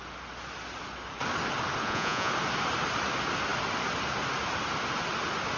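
A steady, even rushing hiss with no distinct strokes in it. It jumps abruptly louder about one and a half seconds in.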